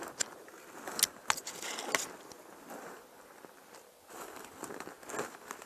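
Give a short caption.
Dry weeds and brush stalks crackling and rustling against clothing and the camera as someone pushes through on foot, with footsteps crunching and irregular sharp snaps of twigs.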